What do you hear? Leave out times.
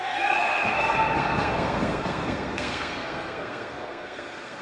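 Ice-hockey game sound.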